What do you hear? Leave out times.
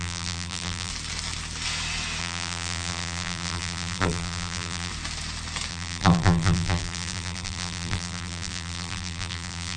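Ribeye steaks frying on a hot flat-top griddle.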